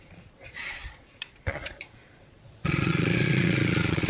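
A motorcycle engine running as the bike rides up a rocky dirt trail. It cuts in suddenly and loud about three seconds in, after a few faint clicks.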